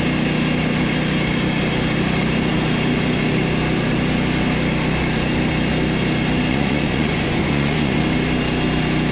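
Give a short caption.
Woodland Mills HM122 portable bandsaw mill running steadily under its gas engine while the band blade cuts along a cant to rip off a batten strip.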